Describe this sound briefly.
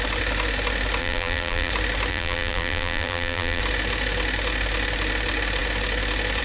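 Home-movie film projector running: a steady motor whir with a rapid, even clatter from the film transport over a constant low hum.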